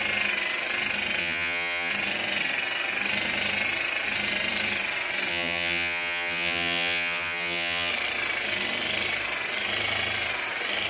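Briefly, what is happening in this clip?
Handheld rotary buffer with a white buffing pad, running against a fiberglass boat hull to compound oxidized gelcoat.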